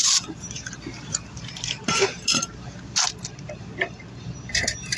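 Irregular metallic clinks and knocks as the parts of a small C-frame electric fan motor are handled and fitted back together, loudest at the very start.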